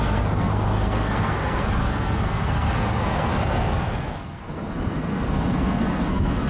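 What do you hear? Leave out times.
Street traffic: cars driving past on a road, a continuous rumble and tyre noise.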